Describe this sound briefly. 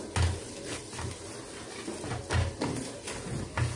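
Hand kneading a crumbly pearl-millet and fenugreek dough with curd in a stainless steel plate: irregular knocks and scrapes of hand and dough against the steel, with soft squelching of the dough.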